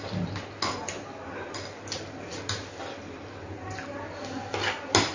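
Close-miked eating sounds of spaghetti: wet chewing and lip smacks with irregular light clicks of a fork against the plate, the sharpest click about five seconds in.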